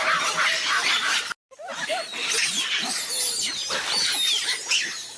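A troop of macaques squealing and chattering in short high calls. The sound drops out for a moment about a second in, and high sliding chirps come in the second half.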